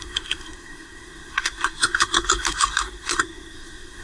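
Computer keyboard keystrokes: a few light clicks early on, then a quick run of keystrokes from about one and a half to three and a half seconds in, as mistyped text is deleted.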